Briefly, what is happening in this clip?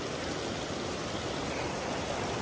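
Shallow, rocky mountain river rushing steadily over stones.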